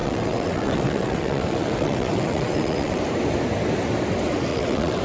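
Steady rushing of a mountain stream, an even wash of water noise with no change.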